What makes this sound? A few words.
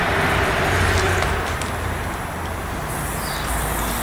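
garden hose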